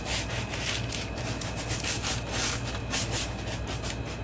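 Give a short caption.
A Hitachi microwave oven's control panel beeping at button presses.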